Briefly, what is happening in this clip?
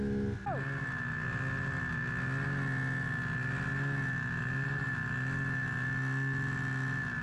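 Snowmobile engine revving up and down in quick repeated surges.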